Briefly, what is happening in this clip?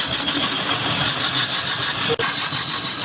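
Metal lathe turning a metal ring in its three-jaw chuck, with the cutting tool taking a cut.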